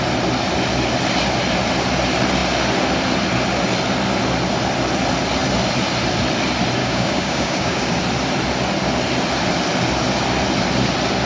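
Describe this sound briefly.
A De Havilland Dash 8-400 turboprop's engines running steadily, a constant drone with a whine of propellers and turbines and no change in power.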